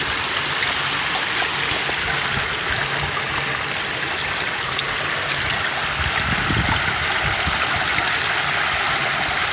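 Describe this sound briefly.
Muddy floodwater running and splashing over rocks.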